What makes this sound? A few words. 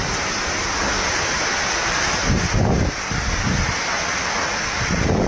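wind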